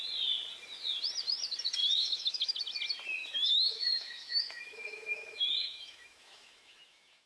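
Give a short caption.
Birdsong.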